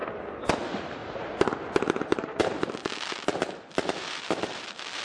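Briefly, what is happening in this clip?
Fireworks going off.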